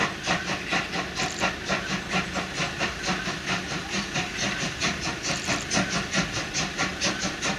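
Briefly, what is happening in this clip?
Three-cylinder express steam locomotive 01 1104 pulling away with its train, its exhaust beats coming in a quick, even rhythm and growing louder as it approaches.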